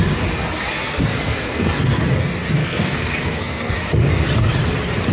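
Electric radio-controlled cars running on a carpet track, a faint wavering motor whine over the hall's background noise. Irregular dull knocks come through, the sharpest about four seconds in.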